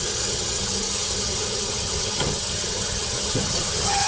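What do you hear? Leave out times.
LB&SCR 'Terrier' 0-6-0 tank locomotive starting away.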